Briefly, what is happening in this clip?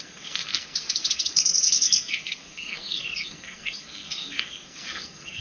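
Birds chirping in many short, quick notes over a steady high insect drone.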